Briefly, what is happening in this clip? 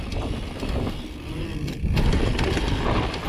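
Downhill mountain bike rolling fast over a dry dirt and gravel trail.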